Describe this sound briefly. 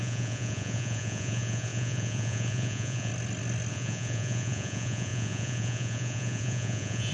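Vacuum pump of an SKT phone-screen vacuum laminating machine running through its laminating cycle with a steady, loud hum.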